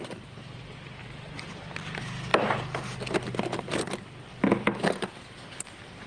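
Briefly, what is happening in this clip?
Crackling, clicking and scraping of a paint tube being handled and squeezed, in irregular clusters of small sharp sounds.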